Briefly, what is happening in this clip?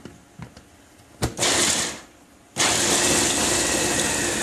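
Small clicks and knocks as an RAF electric chopper's motor head and lid are fitted onto its glass bowl.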